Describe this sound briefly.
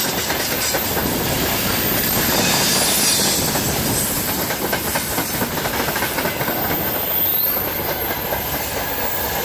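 Freight wagons, open gondolas and covered hoppers, rolling past at about 55 km/h: a steady, loud rumble of steel wheels on rail with a thin high whine running through it.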